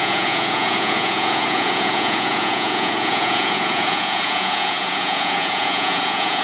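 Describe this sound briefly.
Small gasoline engine of a homemade bandsaw mill running steadily, driving the band saw blade.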